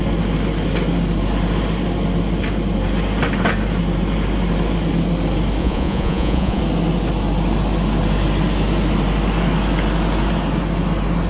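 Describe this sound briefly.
John Deere 60G compact excavator's diesel engine running steadily under load as the boom and bucket dig soil.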